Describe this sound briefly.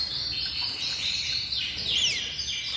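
Several domestic canaries singing at once: a dense, continuous chorus of fast trills and chirps.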